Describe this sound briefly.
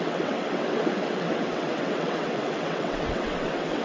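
Mountain river rushing steadily, an even wash of flowing water. A few sharp clicks cut through it.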